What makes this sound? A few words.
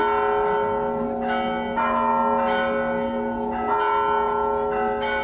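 church bell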